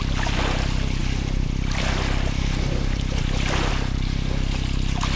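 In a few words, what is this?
water lapping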